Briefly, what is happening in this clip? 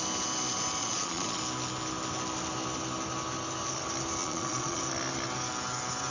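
Small engines of racing auto rickshaws and motorcycles running at speed, holding a steady multi-tone engine note over a rushing road noise.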